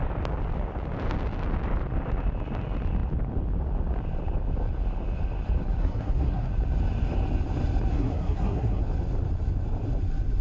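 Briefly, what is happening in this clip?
Falcon 9 first stage's nine Merlin 1D engines burning during ascent: a steady low rumble that holds at an even level throughout.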